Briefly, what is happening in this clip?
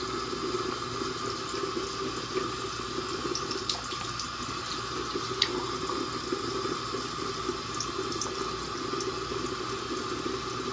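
Water tap running steadily into a sink, with a few faint clicks.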